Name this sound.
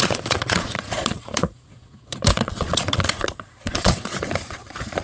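snack bag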